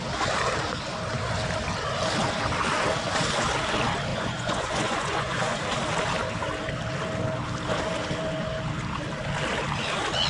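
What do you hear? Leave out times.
Wind on the microphone over harbour water washing.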